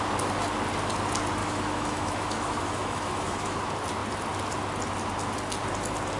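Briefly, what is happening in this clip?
Heavy rain falling steadily on a station platform and tracks, a dense hiss full of fine drop clicks, over the low steady hum of a TEP70BS diesel locomotive's engine as it rolls slowly by.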